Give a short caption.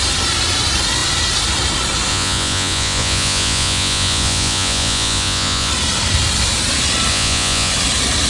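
Crickets trill steadily.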